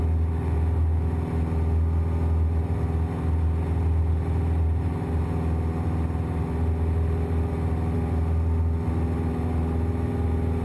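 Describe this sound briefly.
Cessna 172's piston engine and propeller at takeoff power, heard from inside the cabin.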